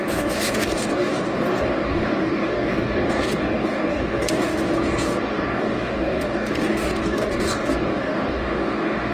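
Comic book pages being turned by hand: soft paper rustles and flicks several times, with one sharp tick about halfway through, over a steady low room hum.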